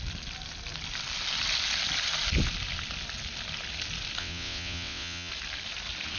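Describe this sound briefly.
Chicken pieces sizzling as they fry in hot oil in a frying pan over a wood fire, the sizzle swelling and easing as more pieces are laid in.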